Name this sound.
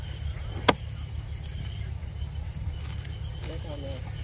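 hoe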